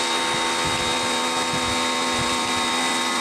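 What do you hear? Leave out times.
Black & Decker PW1470TD electric pressure washer running: a steady whine from its motor and pump under the hiss of the water jet.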